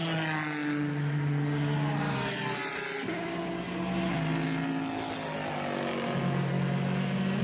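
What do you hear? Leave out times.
Endurance race cars' engines going by one after another, loud throughout. Their notes glide down and jump back up in pitch several times as the cars pass and shift gear.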